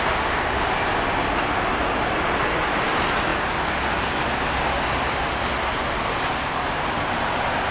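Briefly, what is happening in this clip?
Airbus A320neo jet engines (CFM LEAP-1A turbofans) on a landing.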